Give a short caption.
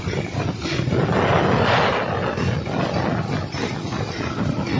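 Handheld plasma cutter cutting carbon steel plate: a harsh, steady hiss of the arc and air jet that swells and eases several times as the torch moves along the cut.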